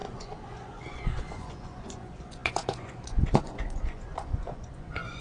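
Biting and crunching a chalky slate pencil: a few sharp, crisp snaps and crunches, the loudest a little past halfway.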